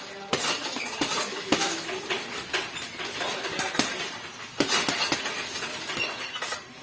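Boxing gloves punching a hanging teardrop heavy bag: sharp thuds at irregular intervals, some landing in quick runs of two or three.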